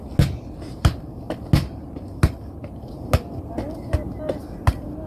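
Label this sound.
exercise ball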